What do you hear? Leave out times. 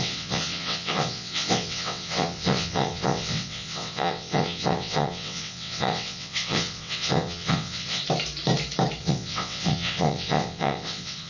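Wooden pestle pounding in a small wooden mortar.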